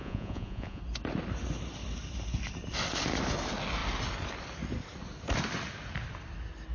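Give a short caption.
Consumer fireworks going off on a street.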